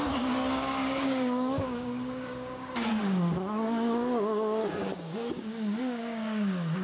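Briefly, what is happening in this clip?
Renault Clio S1600 rally car's high-revving four-cylinder engine at full throttle, its pitch climbing and dropping over and over as it shifts gear and lifts for corners.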